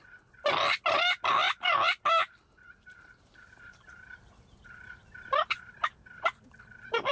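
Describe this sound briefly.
Wild turkey gobbling loudly and repeatedly: about ten rapid, rattling gobbles in half a minute, some running together into longer bursts.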